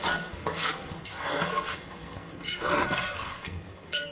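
Metal slotted spatula scraping and clinking against a metal cooking pot while stirring peas and masala, in several separate strokes.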